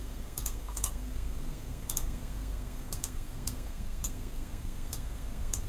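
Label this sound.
computer mouse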